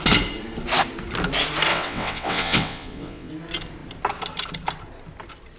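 Large adjustable wrench knocking and scraping against a dirt bike's metal foot lever as it is levered to bend it. There are a few sharp metal knocks, the loudest under half a second in and about two and a half seconds in, with softer clicks between.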